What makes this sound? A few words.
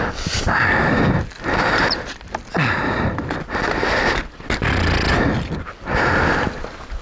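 breathing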